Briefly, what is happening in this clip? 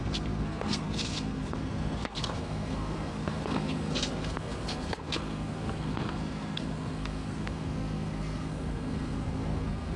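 Steady low mechanical hum, with scattered sharp clicks and cracks on top.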